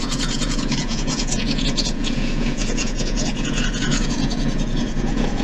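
Toothbrush scrubbing teeth in rapid, scratchy strokes over a steady low hum.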